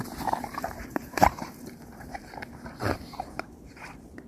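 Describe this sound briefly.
Two dogs play-fighting in snow: paws scuffling and crunching in the snow, with scattered soft snaps of jaws and a few louder scuffles.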